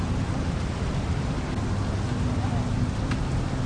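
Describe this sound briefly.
Steady heavy rain falling on a tarp canopy.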